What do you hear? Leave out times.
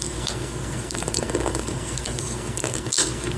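Adhesive tape being peeled up off a laptop LCD's video cable connector by hand, a run of small crackles and ticks.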